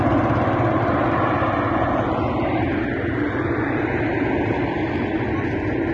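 Burning oil pipeline fire giving off a loud, steady rushing roar.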